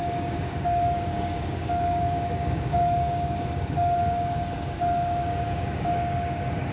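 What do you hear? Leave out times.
Steady low rumble of road traffic and the train at a level crossing.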